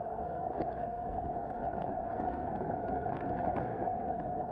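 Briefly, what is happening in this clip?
Mountain bike riding along a dirt trail: a steady buzzing hum from the moving bike.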